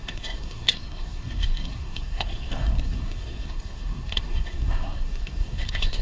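Scattered light metallic clicks and clinks from utensils and cookware being handled at a small backpacking stove, a few with a short ring, over a low wind rumble on the microphone.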